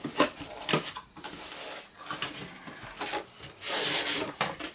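Foam packing insert being slid out of a cardboard box: foam scraping and rubbing against cardboard, with a couple of sharp knocks early on and the longest, loudest rub about four seconds in.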